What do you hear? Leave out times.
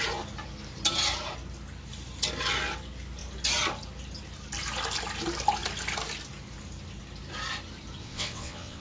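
Dark liquid poured from a pot into a metal pan of pork dinuguan, splashing, while a metal fork stirs and scrapes the pan in short irregular strokes.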